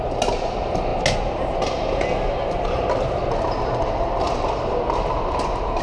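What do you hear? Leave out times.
Steady background chatter of a busy pickleball hall, with sharp pocks of paddles hitting plastic balls on nearby courts.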